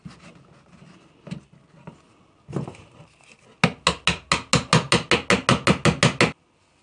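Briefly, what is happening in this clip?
PVC pipe pieces and a metal disc being handled and fitted together on a workbench: scattered clicks, knocks and rubbing.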